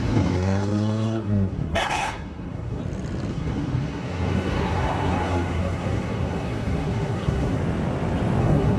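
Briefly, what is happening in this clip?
Indonesian bus telolet horns playing four bursts of rapid, chiming multi-note toots.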